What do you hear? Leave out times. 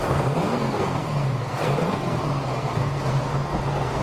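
The 1966 Sunbeam Tiger's rebuilt 260 cubic inch Ford V8 with a two-barrel carburettor idles steadily just after starting.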